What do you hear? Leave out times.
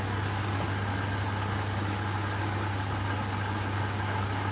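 Hotpoint NSWR843C washing machine filling with water: a steady electrical hum from the inlet valve under the rush of water into the drum.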